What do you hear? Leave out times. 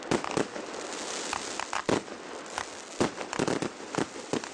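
Fireworks display.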